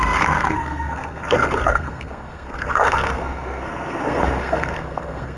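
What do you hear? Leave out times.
Wind buffeting the microphone over small waves lapping in shallow water along a rocky shore.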